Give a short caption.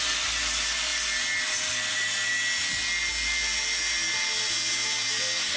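Electric angle grinder cutting through a thin steel rod, its cut-off disc giving a steady, loud whine with a grinding hiss.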